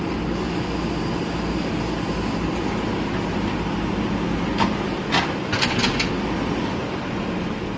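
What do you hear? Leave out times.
JCB 3DX backhoe loader's diesel engine running steadily as the backhoe arm works.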